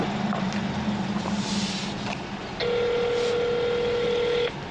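Telephone ringback tone: one steady ring about two seconds long, starting near the middle, as an outgoing call rings on the other end. Before it, a low steady hum inside the car.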